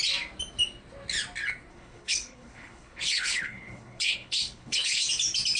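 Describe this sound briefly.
Lovebirds chirping and squawking in short, high-pitched bursts, over and over.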